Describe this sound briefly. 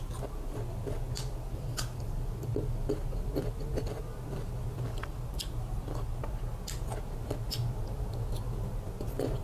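Crunching and chewing of crisp young green mango slices.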